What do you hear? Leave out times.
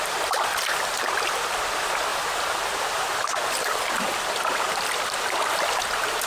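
Shallow stream flowing steadily.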